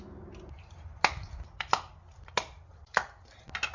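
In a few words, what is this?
spark plug wires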